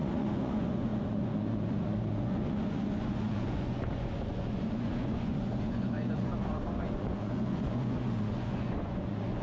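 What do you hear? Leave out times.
Motorboat engines running steadily at cruising speed, a loud even drone, with rushing wind and water from the hull under way.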